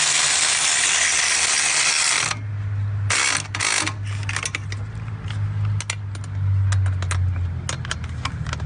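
Cordless power ratchet spinning on an exhaust manifold bolt: a loud run of nearly three seconds, then a quieter stretch with scattered clicks and two short bursts about three and a half seconds in, over a low steady hum.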